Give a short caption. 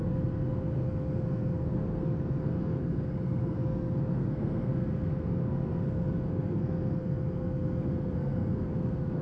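Cabin noise of a Boeing 737 MAX 8 climbing out after takeoff: the steady rush of airflow and its CFM LEAP-1B engines heard from a window seat, with a steady mid-pitched tone running through it.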